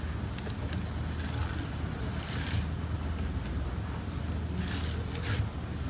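Hands sliding and rubbing over the fabric surface of a Microsoft Surface Pro type cover, two soft swishing rubs, one about one and a half seconds in and another about four and a half seconds in, over a faint steady low hum.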